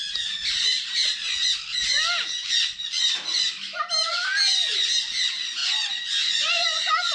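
Many caged parrots squawking and chattering without pause, their short, sharp calls overlapping.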